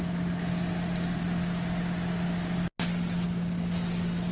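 A steady low hum over an even background hiss, which drops out completely for an instant about three seconds in.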